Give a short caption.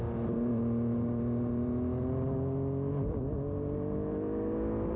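Triumph Daytona 675's inline three-cylinder engine, heard from on board the bike while it is ridden hard. The pitch climbs through each gear with quick drops at the upshifts and slower falls as it slows for corners, over and over.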